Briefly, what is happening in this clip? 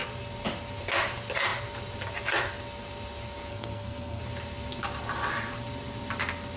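Lego plastic parts clicking and tapping as a model garbage truck's cart tipper is worked by hand and small toy bins are picked up and set down, in irregular sharp clicks.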